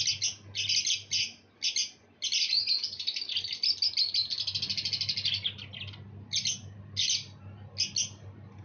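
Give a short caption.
Caged lovebirds chirping: a steady string of short, sharp, high chirps with bursts of busy chatter.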